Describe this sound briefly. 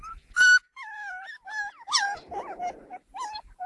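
Puppies whimpering and yipping: a rapid string of short, high-pitched cries that bend in pitch.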